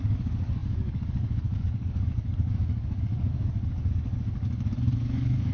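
ATV engines running steadily at low revs, with a fast, even low pulse and no revving.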